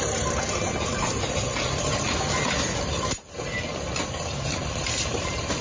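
Cleaver and knife working a conch shell on a wooden log chopping block: scattered sharp knocks and taps over a steady low rumble. The sound drops out for a moment a little past halfway.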